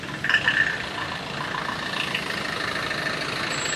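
Slow road traffic: car engines running as a queue of vehicles creeps past in a jam. A brief, louder, sharper sound comes about half a second in.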